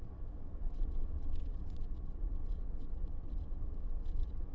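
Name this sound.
car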